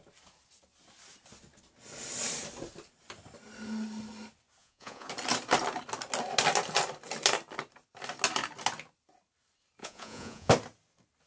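Small hard objects being handled and rummaged through, making quick rattling clicks and rustles, with one sharp snap a little before the end.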